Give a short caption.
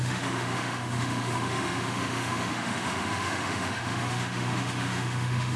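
Engine-driven wood chipper running with a steady engine hum.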